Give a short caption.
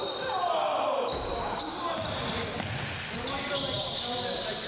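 Live basketball game sound in a gym: a basketball bouncing on the wooden court amid players' voices calling out, echoing in the large hall.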